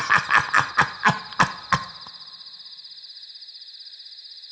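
A quick run of sharp knocks, about five a second, slowing down and stopping about two seconds in. After that, crickets chirp steadily and faintly.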